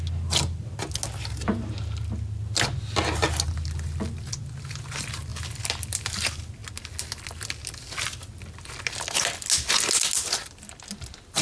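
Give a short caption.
Slime being squeezed and stretched by hand, giving runs of sharp little crackling pops and clicks.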